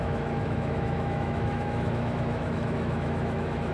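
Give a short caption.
Simplicity Legacy 4x4 garden tractor's Kohler 27 horsepower gas engine running steadily.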